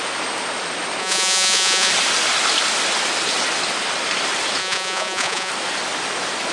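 Water poured from a clay pot into a large pan of masala on a wood fire, a steady splashing pour that starts about a second in and slowly fades, over a constant background hiss.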